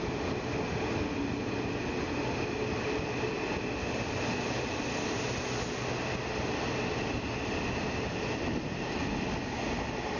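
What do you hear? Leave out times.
KTM ETS electric express train pulling out along the platform.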